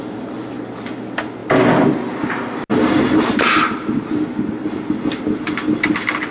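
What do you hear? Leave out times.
Small metal clicks and light knocks of pistols being handled over a foam-lined hard gun case, scattered and irregular.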